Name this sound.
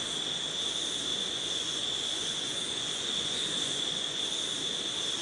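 gas stove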